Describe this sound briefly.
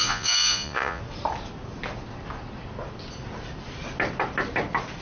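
Spoon and china cup and saucer clinking on a table.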